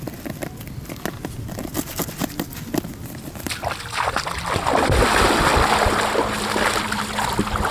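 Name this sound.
water splashing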